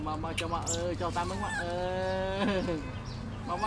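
Baby macaque crying: a run of short wavering cries, then one long held cry that drops in pitch near the three-second mark.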